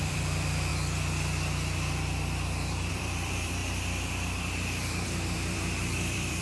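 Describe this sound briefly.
Pressure washer wand spraying a wide fan of water onto vinyl house siding, with the machine's engine and pump running steadily underneath.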